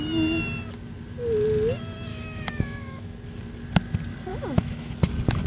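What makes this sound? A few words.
cat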